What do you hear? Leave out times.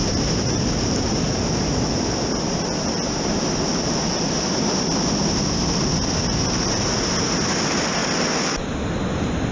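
Breaking surf and whitewater rushing close around the camera at water level, with a heavy low rumble of water and wind on the microphone.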